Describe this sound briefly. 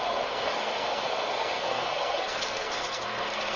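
A few light clicks and foil rustles.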